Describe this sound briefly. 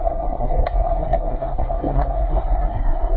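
Swimming pool heard underwater through a submerged camera: a steady muffled hum with low rumble and scattered faint knocks and water noise.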